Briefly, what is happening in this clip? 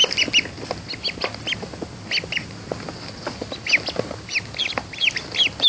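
Day-old ducklings peeping: many short, high chirps overlapping from the whole brood.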